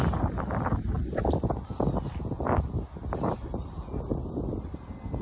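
Wind buffeting the phone's microphone in uneven gusts, a heavy low rumble, with a few brief sharper sounds near the middle.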